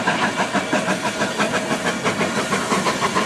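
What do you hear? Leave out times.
Durango & Silverton narrow-gauge steam locomotive No. 480, a K-36 2-8-2, working with hissing steam and a fast, even rhythmic beat.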